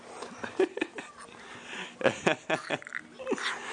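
Young child making animal noises: a string of short voiced yelps and cries with bending pitch.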